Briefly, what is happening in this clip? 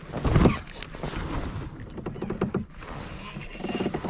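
Baitcasting reel being wound against a hooked bass.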